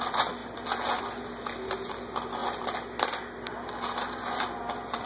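A small hand rummaging in a clear plastic food tub of cookies: irregular light clicks, taps and rustles against the plastic, with a faint steady low hum underneath.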